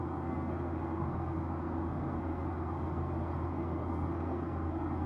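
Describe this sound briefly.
Boeing 737-800 cabin noise: the CFM56-7B turbofans and rushing air make a loud, steady drone with a low hum, heard from inside the passenger cabin.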